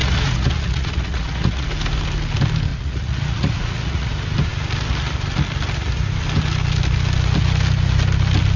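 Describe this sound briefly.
Heavy rain pelting a car's windshield and roof, heard from inside the car.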